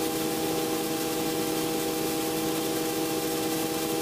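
Robinson R44 helicopter cockpit noise in forward air taxi: a steady hiss with several unchanging mid-pitched tones.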